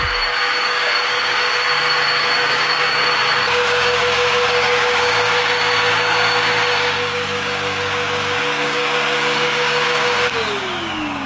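Adam's Polishes Air Cannon dual-motor car dryer blowing air through its hose, a steady rush with a high whine. Near the end it is switched off with a click and the whine falls away as the motors spin down.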